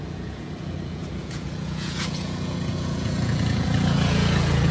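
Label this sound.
engine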